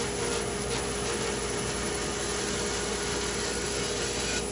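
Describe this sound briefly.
A power saw running steadily while cutting cherry wood.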